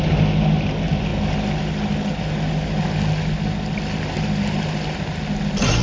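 Suzuki 90 hp outboard motor running steadily under way, a constant drone with rushing water and wind. About five and a half seconds in it cuts abruptly to a different, brighter sound.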